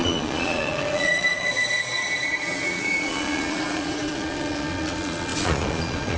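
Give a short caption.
Metro train of Soviet 81-717-type cars braking to a stop at the platform, its wheels and brakes squealing in several high steady tones over the running rumble.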